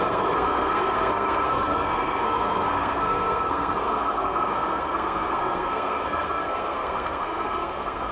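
Passing train moving away, its steady rolling noise with a high hum fading gradually, with a few faint ticks in the second half.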